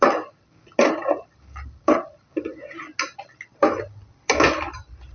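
Metal ladle stirring soup in a rice cooker's metal inner pot, clinking against the pot's sides about once a second.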